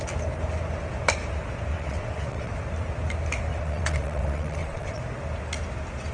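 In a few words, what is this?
background hum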